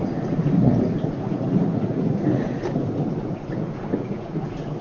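Thunder rumbling low and continuously without a break.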